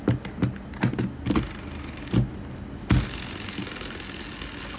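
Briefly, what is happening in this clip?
Abu Garcia Ambassadeur 2500C baitcasting reel being worked by hand.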